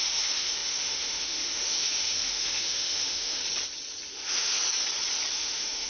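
Long eggplant pieces frying in hot mustard oil in a steel kadai, sizzling steadily as a loud hiss. The sizzle dips briefly about three and a half seconds in.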